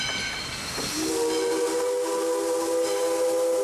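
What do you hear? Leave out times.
Valley Railroad #40, a 1920 ALCO steam locomotive, approaching, its rumble growing louder.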